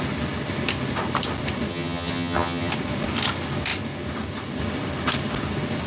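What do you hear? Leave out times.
Plastic stick-lids being pressed and clicked into a plastic popsicle mould: scattered sharp clicks and taps.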